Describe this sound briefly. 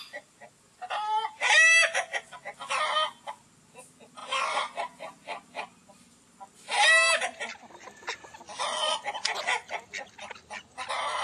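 Chickens clucking.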